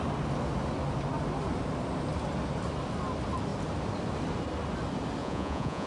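Steady city street ambience: a constant low traffic rumble with faint, indistinct voices.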